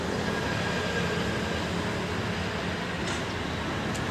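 Steady low rumble of city background noise, with a faint hum underneath.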